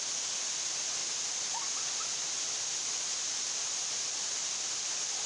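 Loud, steady rush of a waterfall pouring over rocks into a pool at its base.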